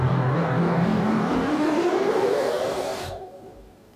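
Rising whoosh sweep of the kind added at an edit transition: a hissing rush with a tone that climbs steadily in pitch for about three seconds, then cuts off and fades away near the end.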